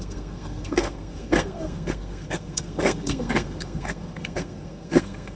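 Someone chewing raw cucumber close to the microphone, with irregular faint crunches and clicks, a few louder ones, over a low steady hum.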